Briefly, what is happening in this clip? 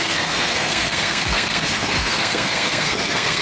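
Hailstorm with strong wind: a steady, dense roar of wind-driven hail.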